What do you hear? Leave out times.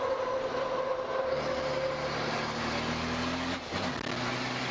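Mercedes-Benz truck's diesel engine heard from inside the cab, pulling hard. Its note climbs in pitch again and again as it works up through the gears, with brief drops at the gear changes.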